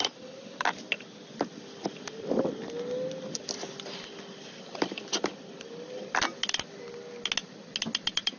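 Sharp metallic taps from a hammer striking a center punch against the blower motor shaft in the hub of a plastic squirrel-cage fan. A few quick taps come right at the start and single ones about a second and one and a half seconds in. A rapid run of taps begins about six seconds in.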